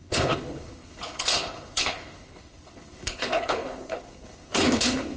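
Flathead screwdriver prying the metal retaining spring clips out of a Whirlpool direct-drive washer's cabinet: a series of sharp clicks and snaps, the loudest cluster about four and a half seconds in.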